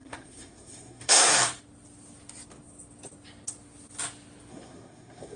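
A person's short, loud breathy sound about one and a half seconds in, falling in pitch, with a few faint clicks over a steady low hum.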